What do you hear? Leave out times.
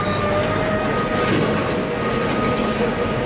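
Giant BelAZ diesel-electric mining haul truck running and moving: a low engine hum under a steady high whine from its electric drive.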